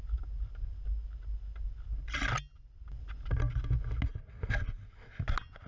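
Low rumble of wind and movement on a body-worn action camera's microphone while a runner steps up rocks and wooden steps. A loud rush comes about two and a half seconds in, then several thuds from footfalls and the camera being handled. The sound cuts off abruptly near the end.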